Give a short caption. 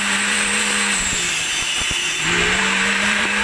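Small bench-top circular table saw running.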